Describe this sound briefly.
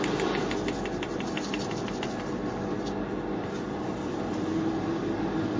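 Kitchen knife cutting through a steamed red bean cake on a plastic-wrapped cutting board: soft clicks and crackles in small clusters over a steady low hum.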